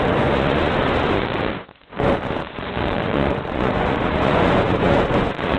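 Small electric FPV aircraft in flight: a steady rush of wind noise with a faint motor-and-propeller hum, cutting out briefly about one and a half seconds in.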